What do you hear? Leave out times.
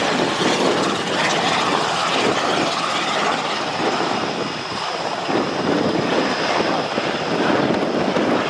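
Close-range, steady running of turboprop aircraft engines, the C-160 Transall's Rolls-Royce Tyne turboprops.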